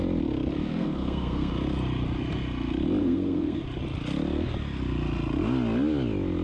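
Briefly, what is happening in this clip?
2013 KTM 250 XC-F's single-cylinder four-stroke engine under way, revving up and down without a break as it is ridden. Scattered knocks and clatter sound over it.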